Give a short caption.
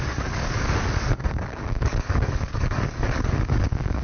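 Wind buffeting the microphone in rapid gusts over the steady noise of a Cessna 152 light aircraft in flight.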